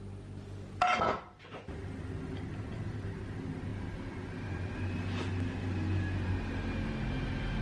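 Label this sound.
crockery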